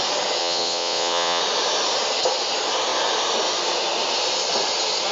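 Maktec 2000-watt electric cut-off saw fitted with a 7-inch, 100-tooth aluminium-cutting blade, running loud and steady as it cuts through cattle bone.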